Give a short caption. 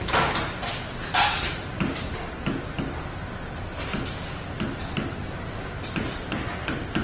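Pen tip tapping and clicking against a touchscreen display while writing, heard as a run of short, irregular clicks.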